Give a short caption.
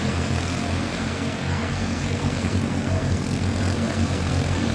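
A pack of quarter midget race cars with small single-cylinder Honda engines running laps together, their engines blending into one steady sound.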